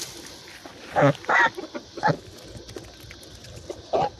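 White domestic goose giving about five short calls at close range, three in the first half and two near the end, while it begs for food from a hand.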